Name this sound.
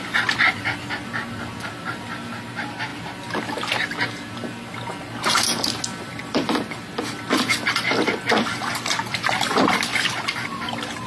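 dog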